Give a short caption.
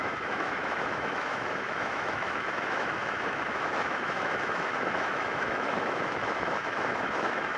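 Steady wind and road rush on the action camera of a Suzuki SV650S motorcycle at riding speed.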